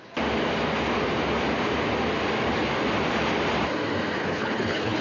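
Train running, heard from inside the carriage: a loud, steady rumble and rattle of the car on the rails that cuts in abruptly about a third of a second in, with a low hum that shifts up in pitch about four seconds in.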